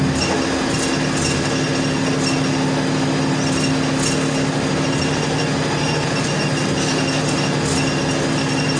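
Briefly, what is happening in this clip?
Interior running noise of a Volgabus 5270G2 LNG city bus driving along a road: a steady engine and drivetrain drone over road and rattle noise.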